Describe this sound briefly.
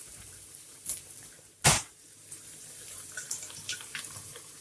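Breaded pork loin fillets frying in hot olive oil in a frying pan.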